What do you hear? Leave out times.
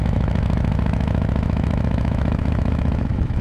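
Harley-Davidson Breakout's V-twin, fitted with an S&S 475 cam and a Vance & Hines exhaust with quiet baffles, running steadily on the move.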